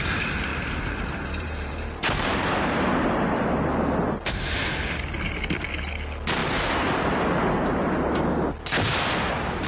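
A series of loud explosions, about six back to back. Each starts with a sudden blast and is followed by a sustained rushing roar.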